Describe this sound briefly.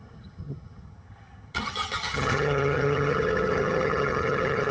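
Abarth 500's 1.4 turbo four-cylinder started from cold through a straight-piped exhaust with the back box deleted.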